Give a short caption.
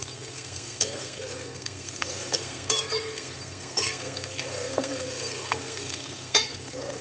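Small bitter gourds sizzling as they sauté in oil in a black frying pan. The steady sizzle is broken now and then by a spatula stirring, with sharp scrapes and clicks against the pan.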